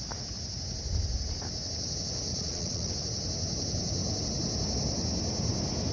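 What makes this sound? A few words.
cricket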